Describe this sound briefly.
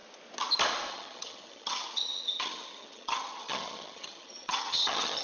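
One-wall handball rally.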